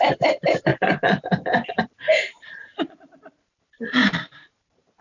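A person laughing over a video call in a quick run of evenly spaced pulses that slows and fades over about two seconds, followed by a few short, quieter laughs.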